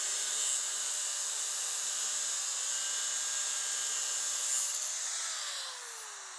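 Angle grinder with a cutoff disc cutting through the steel tube of a tractor PTO drive shaft, a steady high grinding whine. Near the end the grinder is lifted off, and the disc spins down with a falling whine.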